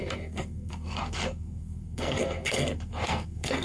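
Light clicks and scrapes of die-cast toy cars being handled and turned around on a table top, with a few sharper clicks past the middle, over a steady low hum.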